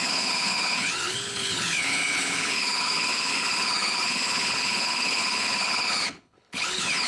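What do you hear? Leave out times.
Ryobi One+ 18V brushless hammer drill cutting into a wooden block with a hole saw.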